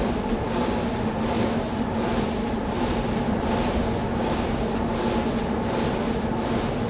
Leros, Griechenland - Wind Energie
Nahaufnahme
Mai 2003
Leros, Greece, 2 May 2003, 16:55